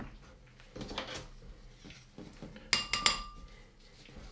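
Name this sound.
spray bottle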